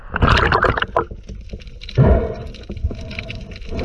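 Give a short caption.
Seawater sloshing, splashing and gurgling against an action camera's waterproof housing, in irregular rushes, both underwater and at the surface.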